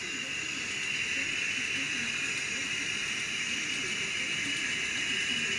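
Diesel engine sound from an ESU LokSound DCC decoder in a Kato N scale EMD SDP40F model, played through the model's tiny speaker. It runs steadily under a constant hiss as the train moves.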